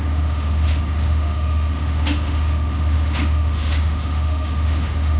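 Steady low hum, with a few faint short ticks or rustles around the middle.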